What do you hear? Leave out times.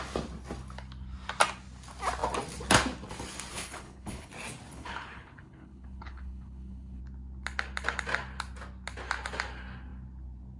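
Toy remote-control pickup truck driving over dirt and gravel.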